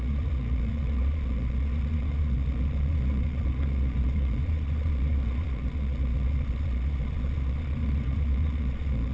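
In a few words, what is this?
aircraft engine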